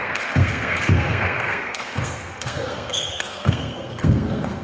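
Table tennis rally: the celluloid ball clicks sharply off the rubber bats and the table, about every half second. It fades quieter towards the end.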